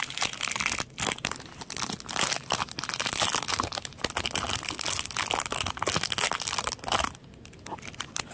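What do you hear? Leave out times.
Clear plastic snack wrapper being handled and torn open, crinkling and crackling in bursts with short pauses.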